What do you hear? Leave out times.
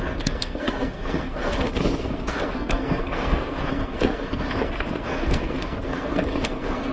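Mountain bike ridden hard along a dirt race trail: tyres rolling over dirt with a steady hum, and the chain and frame rattling in a constant run of small clicks and knocks.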